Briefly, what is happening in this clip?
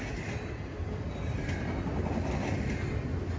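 Double-stack intermodal freight cars rolling past at speed. The wheels rumble steadily on the rails.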